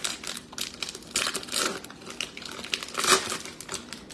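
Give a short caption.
Foil wrapper of a 2022 Topps Stadium Club Chrome card pack crinkling as hands work it open, in irregular crackles with a few louder bursts.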